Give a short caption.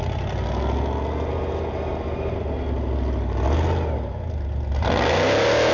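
Off-road buggy's engine revving under load as it climbs a steep hillside, building steadily.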